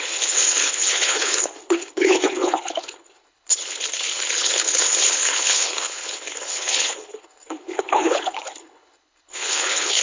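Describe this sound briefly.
Water poured from a white plastic container splashing onto leafy seedlings and soil while watering a garden bed.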